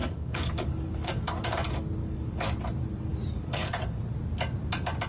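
10 mm wrench turning steel lock nuts on carburetor mounting studs, tightening them a little at a time. It gives about a dozen sharp metallic clicks at uneven intervals, coming more quickly near the end.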